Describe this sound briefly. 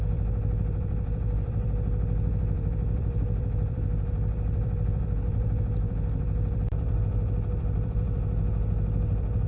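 A small sailboat's inboard engine running at a steady speed under way: a constant, even low drone with a steady higher hum above it.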